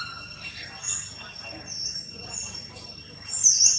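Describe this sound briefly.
Birds chirping in short, scattered high calls.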